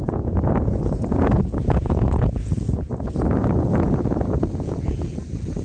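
Wind blowing over the camera microphone, a steady low rumble with uneven gusts.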